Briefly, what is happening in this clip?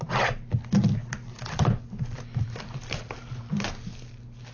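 A cardboard trading-card hobby box and its packaging being torn open by hand: a run of tearing, crinkling and clicking handling noises, over a steady low hum.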